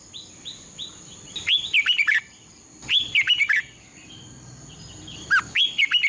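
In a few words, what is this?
bulbul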